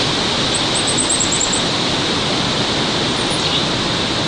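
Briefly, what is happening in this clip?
Forest ambience.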